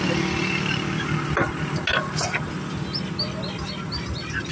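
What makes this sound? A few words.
pouring powder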